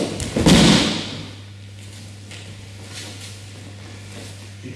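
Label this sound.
judo throw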